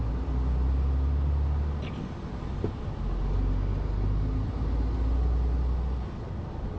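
Class one HGV's diesel engine running as the lorry pulls away and drives on, heard from inside the cab as a steady low rumble. The engine note eases off briefly twice, about two and six seconds in.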